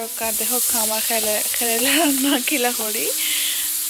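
Sliced bitter gourd sizzling as it is stir-fried in hot oil in a pan, a steady frying hiss throughout. A woman's voice runs over it and stops a little after three seconds in.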